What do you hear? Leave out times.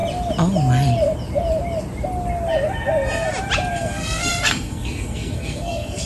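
Birds calling: a long run of short, wavering low notes repeats throughout.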